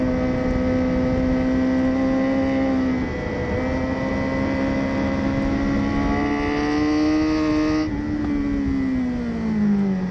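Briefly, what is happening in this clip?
Sport motorcycle engine heard from on board at track speed.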